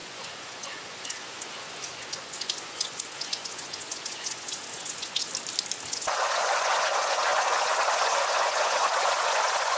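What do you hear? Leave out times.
Water from holes in a bamboo pipe falling into a small pond.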